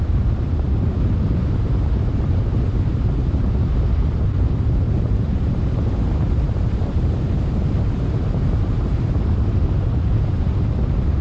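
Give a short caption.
Wind buffeting the microphone and water rushing past the hull as a Triton TRX 179 bass boat runs fast across choppy water, with its outboard motor running underneath.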